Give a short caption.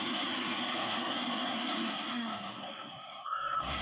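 Motor grader's diesel engine running hard.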